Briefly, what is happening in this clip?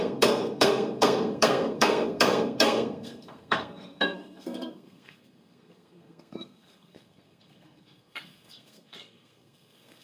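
Heavy hammer blows on the steel pulley and shaft of a Swaraj 8100 combine harvester.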